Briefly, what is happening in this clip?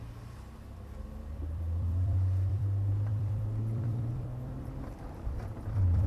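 Car engine heard from inside the cabin, accelerating again and again: its note climbs in pitch and drops back at each gear change, with steadier cruising stretches between.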